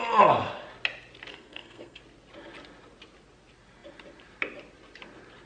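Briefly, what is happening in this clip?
Light scattered clicks and ticks of pliers working at corroded wire terminals on a winch controller, over a faint steady hum.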